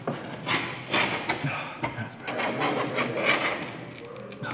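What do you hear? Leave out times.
Hand tool scraping and prying at the rubber seal around a truck's windshield glass, in uneven rubbing strokes with a few sharp clicks.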